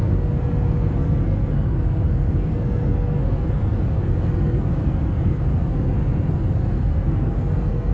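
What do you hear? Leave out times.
Steady low rumble of a jet airliner's cabin in flight, with a constant hum running through it.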